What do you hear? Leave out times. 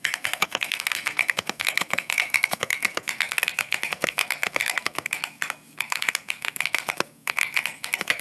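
Fast typing on a Bakeneko60 mechanical keyboard with lubed Akko CS Ocean Blue tactile switches.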